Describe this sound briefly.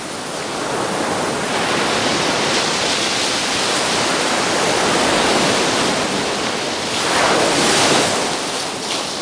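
Small sea waves breaking and washing up a sandy beach, the surf rising and falling.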